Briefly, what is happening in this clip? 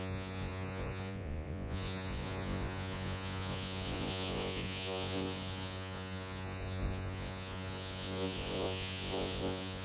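Anest Iwata gravity-feed spray gun hissing steadily as compressed air atomises red single-stage paint onto a car panel.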